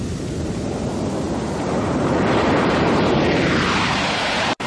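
Boeing B-47 Stratojet six-turbojet bomber flying past: the jet noise swells, then a whine falls in pitch as it goes by. The sound cuts out for an instant near the end.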